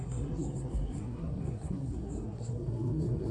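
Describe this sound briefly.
Forest ambience: faint, short, high bird chirps repeating throughout over a steady low rumble.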